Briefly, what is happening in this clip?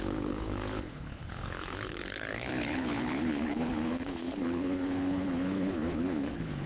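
Motocross bike racing, heard from a camera mounted on the bike: the engine revs rise and fall again and again as the rider works the throttle through turns and straights.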